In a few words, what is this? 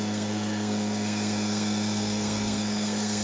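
grinder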